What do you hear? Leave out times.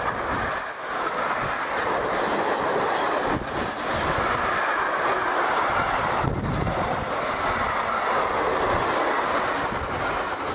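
Electric-hauled freight train of open box wagons and hopper wagons passing close by at speed.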